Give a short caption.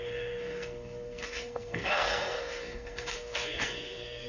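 Battery charger humming faintly in a steady tone while charging a lawn tractor battery on its 12-volt, 6-amp setting.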